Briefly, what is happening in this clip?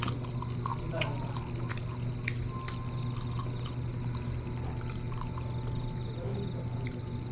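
Close-up wet chewing and mouth sounds of someone eating siomai dumplings with chilli sauce, with many scattered sharp clicks over a steady low hum.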